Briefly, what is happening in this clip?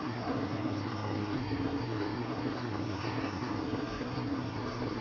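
Insect chirping: an even, unbroken run of high chirps over a constant hiss and a low steady hum.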